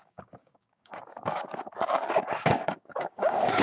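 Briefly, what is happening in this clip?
A cardboard trading card box being ripped open and handled by hand: rapid crackling, tearing and rustling of cardboard and wrapper.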